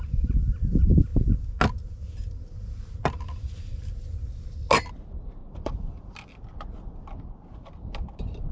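Camp coffee gear being handled on a wooden table: a string of sharp clicks and knocks as mugs, lids and containers are picked up and set down, with smaller ticks near the end, over a low rumble.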